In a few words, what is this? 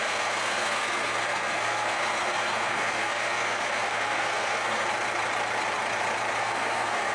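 water, engine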